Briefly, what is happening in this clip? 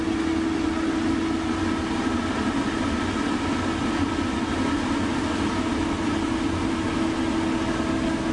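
Doosan DX225LCA excavator running, its diesel engine and hydraulics giving a steady droning hum.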